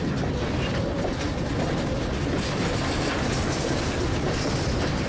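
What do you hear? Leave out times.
Covered hopper cars of a freight train rolling past at close range, steel wheels and trucks rattling steadily on the rails.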